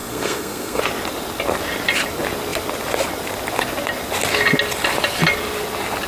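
Footsteps crunching through leaf litter and twigs on a forest floor, about two steps a second, with a sharper snap about four seconds in.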